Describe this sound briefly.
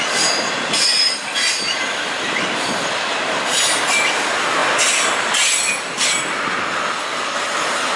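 Autorack freight cars rolling past on the rails: a steady rumble and rattle of wheels and car bodies, with brief high-pitched wheel squeals and scattered clanks.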